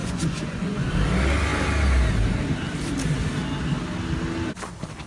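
A distant motor vehicle's engine over a low steady hum, swelling and fading about one and a half to two and a half seconds in, with a few light clicks of handling. The level drops near the end.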